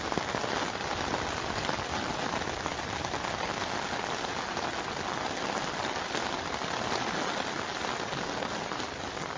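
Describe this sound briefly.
Steady, heavy rain falling on a tarp tent roof, heard from inside the tent as a dense, even hiss of countless drop ticks.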